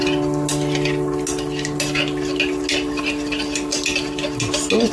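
A spoon stirring cornstarch into cold water in a Fire-King glass measuring cup, clinking against the glass in quick, irregular clicks.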